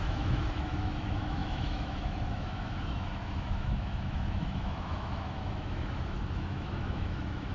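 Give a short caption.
Diesel-electric locomotive running as the train draws away down the line: a steady low engine hum over a rumble.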